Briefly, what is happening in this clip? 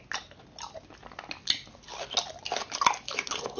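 Close-up chewing of raw tuna: wet, irregular smacking and squishing mouth sounds.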